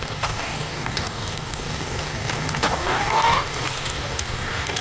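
Snails stuffed with chili and garlic sizzling in their shells on a wire grill over a charcoal fire: a steady hiss with frequent sharp pops and crackles.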